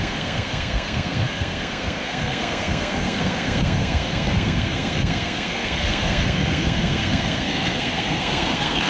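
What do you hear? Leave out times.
Small sea waves breaking and washing over shallow water and rocks at the shoreline, a steady hiss of surf.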